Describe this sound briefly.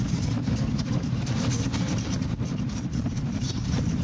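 Motorboat running at speed: a steady low engine and hull rumble, with wind buffeting the microphone.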